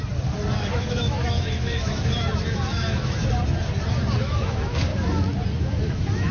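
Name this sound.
car engine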